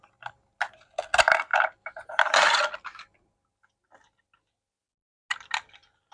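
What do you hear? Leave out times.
Hard plastic toy parts clicking and clattering as they are handled and fitted together.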